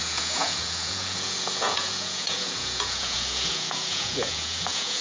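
Chopped onion, tomato and green chillies sizzling in hot oil in an aluminium pan while a perforated metal ladle stirs and scrapes them, with a few sharp clinks of the ladle against the pan, the loudest about two seconds in.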